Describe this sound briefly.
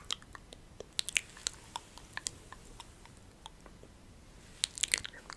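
Hair being played with and combed right at the microphone: a dense, continuous crackling and scratching with sharp clicks throughout.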